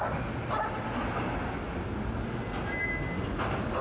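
Steady, loud noise of a railway station platform with trains and vehicles around, with a few short sharp knocks about a second in and near the end.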